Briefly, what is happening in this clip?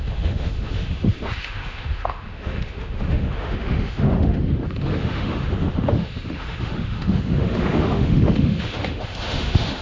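Wind buffeting the microphone over sea water slapping against a jet ski's hull, an uneven rushing that swells louder a few times.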